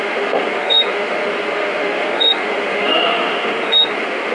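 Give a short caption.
Camcorder's low-battery warning beeping.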